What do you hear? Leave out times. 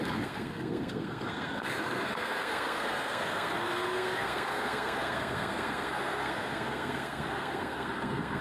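Tractor engine running under load while the tractor pulls a disc plough through deep, wet mud, with the churning of mud and water mixed in. The sound dips and swells a few times.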